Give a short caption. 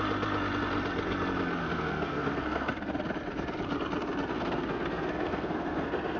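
Honda CR125 two-stroke motocross engine running under way.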